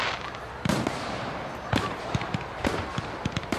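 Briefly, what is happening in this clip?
Fireworks going off.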